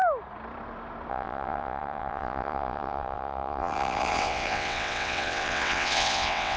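Massey Ferguson 260 tractor's three-cylinder diesel engine idling steadily, louder and brighter from about three and a half seconds in. Just after the start, one short loud call rises and falls in pitch over the engine.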